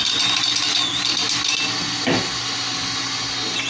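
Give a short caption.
3D-printed electric card shuffler running.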